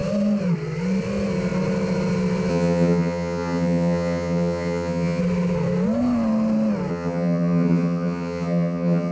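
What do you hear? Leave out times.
Armattan Rooster FPV quadcopter's Brotherhobby Returner R6 motors and HQ 5.1x4.6x3 three-blade props buzzing in flight, the pitch wavering up and down with the throttle.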